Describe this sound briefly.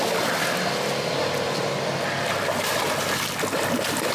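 Water splashing and sloshing as a child swims through a swimming pool.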